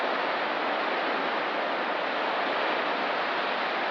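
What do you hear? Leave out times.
Steady, even wash of distant ocean surf, with no single breakers standing out.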